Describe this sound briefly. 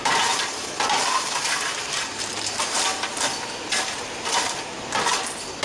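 A plastic popcorn scoop scraping and knocking on the stainless-steel deck of a popcorn machine cabinet in irregular strokes, with popcorn rustling as it is shovelled.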